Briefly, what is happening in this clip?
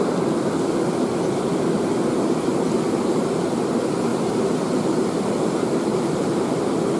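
Fast river current rushing over rocks, a steady loud rush of water.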